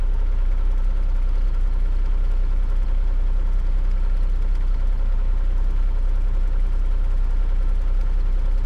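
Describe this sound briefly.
Semi truck's diesel engine idling steadily, heard from inside the cab while the truck stands still.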